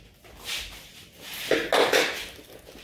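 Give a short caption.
Plastic stretch wrap being pulled off a hand roll and wound around a cardboard box, crackling and rustling in several bursts.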